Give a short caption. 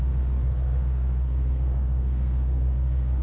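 Steady low drone of a harbour ferry's engines heard on board, with an even hiss of wind and water over it.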